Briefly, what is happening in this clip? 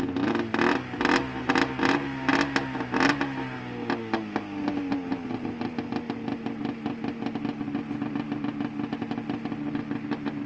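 Arctic Cat M8 snowmobile's 800 cc two-stroke twin running steadily, going again after water was cleared out of the swamped engine.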